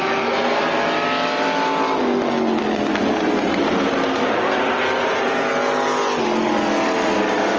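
Engines of several demo cars and pickup trucks racing around a speedway oval. Their pitches overlap and rise and fall as the drivers back off and accelerate through the turns, dropping about two seconds in and climbing again past the middle and near the end.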